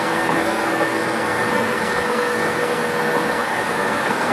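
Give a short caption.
Inside a JNR 117-series electric train under way: the whine of the DC traction motors and gears over steady rolling noise.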